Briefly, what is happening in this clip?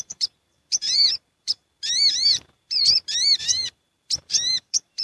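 Olive-backed sunbirds calling noisily together.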